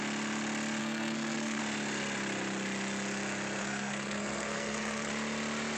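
Riding lawn mower engines running steadily under load, the two tractors straining against each other through a tow chain; a loud, even engine drone whose pitch wavers slightly.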